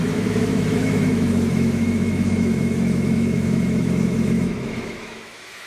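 Small jet boat's engine running steadily at speed, then dropping away about four seconds in as the boat comes to a stop.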